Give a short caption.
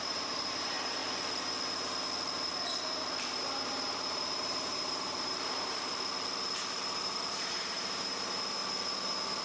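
YFML920 semi-automatic roll laminator running.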